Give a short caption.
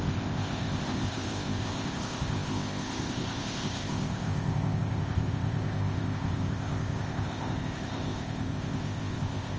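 Heavy diesel engines of a Terex RH170 mining front shovel, with a Hitachi EH3500 haul truck alongside, running in a steady low drone as the shovel digs and swings.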